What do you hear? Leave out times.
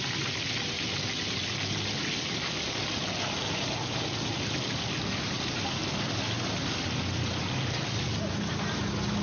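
Hot oil sizzling steadily in a deep-frying pan.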